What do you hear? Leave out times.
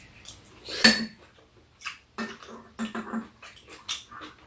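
Metal spoons and chopsticks clinking and scraping against ceramic bowls while two people eat, with soft mouth sounds of eating in between.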